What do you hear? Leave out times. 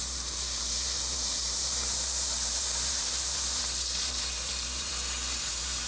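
Oxy-fuel cutting torch hissing steadily as it cuts a notch through a steel I-beam.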